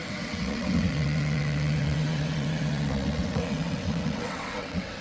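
Bambu Lab X1 Carbon 3D printer running mid-print, its stepper motors and fans making a continuous low mechanical hum. About a second in, a steady low tone holds for about two seconds as the toolhead moves.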